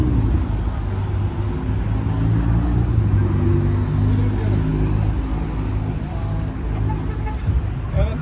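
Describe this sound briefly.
City street traffic: cars driving through an intersection and past.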